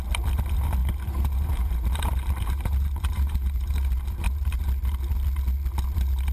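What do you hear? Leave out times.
Mountain bike riding down a rough dirt trail, heard through a stem-mounted GoPro in its housing: a steady low rumble of wind and trail vibration, with frequent clicks and knocks as the bike rattles over bumps.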